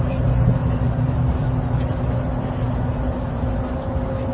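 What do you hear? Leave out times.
Steady low rumble of outdoor background noise with a constant mechanical hum running through it, and a few faint ticks.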